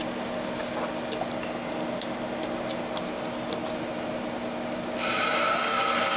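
A few faint clicks of jumper wires being moved on a breadboard, then about five seconds in a small DC motor starts and runs steadily with a faint whine as the H-bridge switches on.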